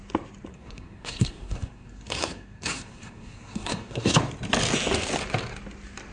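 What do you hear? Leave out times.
Paper gift bags rustling and crinkling as they are handled and reached into, with scattered sharp knocks and clicks.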